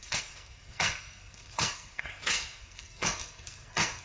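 A blade chopping into wood by hand: six hard, evenly spaced strikes, about one every three quarters of a second.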